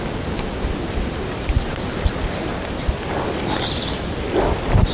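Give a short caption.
A cat chewing and crunching a field mouse: scattered faint crunches and clicks.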